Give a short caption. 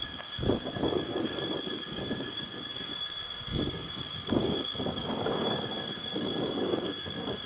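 Railway level-crossing warning signal sounding its alarm, a steady high ringing tone that runs on without a break.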